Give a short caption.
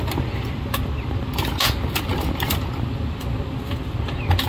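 Hands kneading a ground-meat mixture in a glass bowl: wet squelching and slapping in dense bursts. After a short break, scattered light knocks and clicks on a wooden cutting board.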